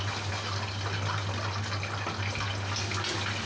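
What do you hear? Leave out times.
Egg frying in hot oil in a wok: a steady sizzle with scattered crackling pops of spattering oil.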